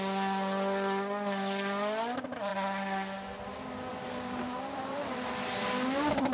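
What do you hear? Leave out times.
Toyota Yaris WRC rally car's 1.6-litre turbocharged four-cylinder engine running hard at high revs, its pitch dropping and climbing again several times as the driver shifts and lifts through the gears.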